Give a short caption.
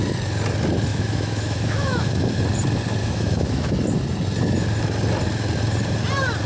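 A small vehicle engine runs steadily under a continuous rough rattle as it moves along close behind a bullock cart.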